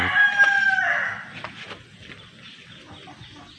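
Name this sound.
rooster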